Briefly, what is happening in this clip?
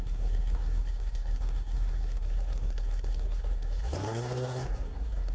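A 1971 Dodge Challenger R/T's 340 cubic-inch V8 exhaust, idling steadily and revved in several blips, each rising and falling.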